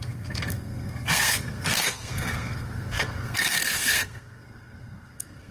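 Matco Tools cordless wrench loosening the clamp bolt on an air brake chamber, running in short bursts about a second and a half, two, and three and a half seconds in, then stopping a little after four seconds.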